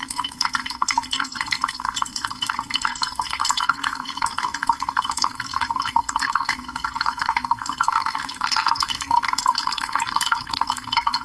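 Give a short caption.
Hot water poured in a thin stream from a kettle onto wet coffee grounds in a paper-filter pour-over dripper, trickling and splashing.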